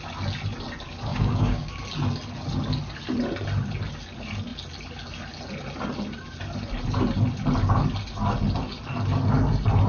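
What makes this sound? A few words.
dog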